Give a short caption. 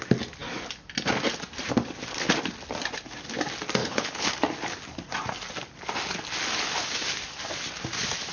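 Plastic packaging and bubble wrap crinkling and rustling as a parcel of toys is unpacked by hand.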